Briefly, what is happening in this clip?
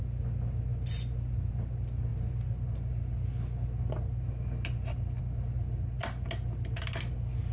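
Scattered light clicks and small metallic clinks of hands working wiring connectors and small metal parts in a snowmobile engine bay.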